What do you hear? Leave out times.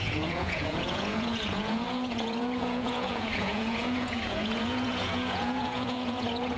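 Rally car spinning doughnuts: its engine revs hard in quick rises and falls.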